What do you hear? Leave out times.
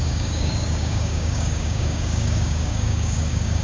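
Outdoor daytime ambience: a steady high-pitched insect drone with short, scattered bird chirps, over a constant low rumble.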